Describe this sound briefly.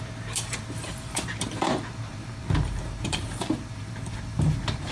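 Irregular plastic clicks and taps, with a couple of dull thumps, as a Cairn terrier chews and noses a GoBone plastic dog toy around on carpet.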